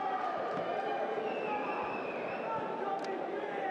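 Crowd of spectators in a large hall, many overlapping voices talking and calling out at once.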